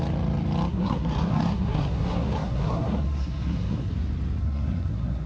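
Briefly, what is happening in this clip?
ATV engine revving hard in three long bursts, rising and falling, as the quad sits bogged down in deep mud with its tyres churning, over a steady low engine drone.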